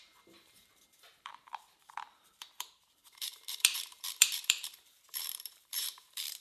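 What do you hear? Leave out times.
The power valve cover bolts of a Kawasaki KX100 two-stroke engine being run in.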